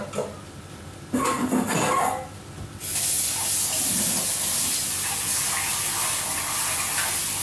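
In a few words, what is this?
water tap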